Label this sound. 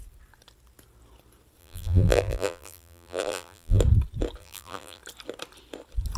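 chewing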